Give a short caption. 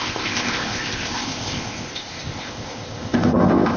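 Water running and trickling through a pond filter box, fed by the newly restarted pond pump.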